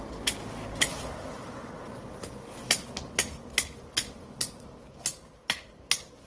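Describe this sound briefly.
Weeds being cleared by hand.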